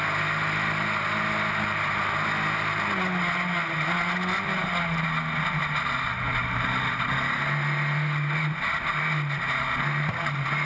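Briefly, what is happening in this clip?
Onboard sound of a single-seater racing car at race speed: the engine runs hard, its pitch rising through the revs and dropping sharply a few times at shifts or lifts for corners, over steady rushing wind noise on the car-mounted camera.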